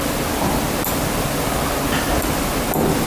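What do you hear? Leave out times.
Computer mouse clicking: about seven short, sharp clicks at irregular intervals over faint room noise, as objects are selected and materials applied in the software.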